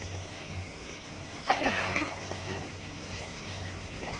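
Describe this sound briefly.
Water splashing and sloshing as hands work in a shallow pond, pulling water mimosa from the surface, in several short bursts.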